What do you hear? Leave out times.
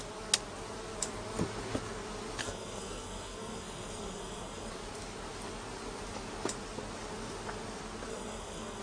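Honeybees buzzing steadily in an open hive during an inspection.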